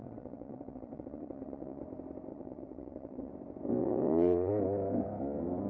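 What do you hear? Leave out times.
Enduro dirt-bike engines idling and burbling at a start line, the nearest a KTM 250 EXC two-stroke.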